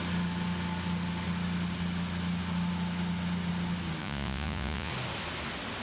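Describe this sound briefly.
Boat engine running steadily at cruising speed.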